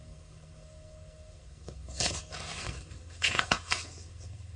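Pages of a photobook being turned by hand: a papery swish about two seconds in, then a quick run of sharper rustles and flaps of the paper a second later.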